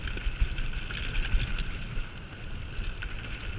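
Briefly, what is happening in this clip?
Mountain bike riding fast down a dirt singletrack: wind noise on the microphone and a low rumble of tyres and suspension over the rough ground.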